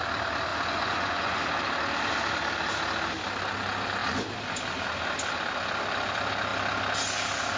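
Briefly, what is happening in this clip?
Scania R500's 15.6-litre V8 with open exhaust pipes idling steadily.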